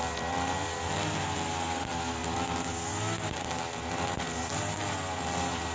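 Two-stroke brush cutter engines running under load while cutting grass, the engine pitch rising and falling, with a few sharp ticks from the cutting head.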